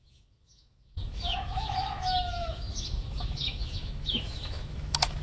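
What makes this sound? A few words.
rooster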